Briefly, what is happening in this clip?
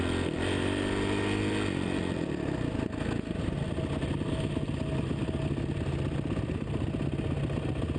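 Dirt bike engine running under way, its pitch rising and falling again and again as the throttle opens and closes.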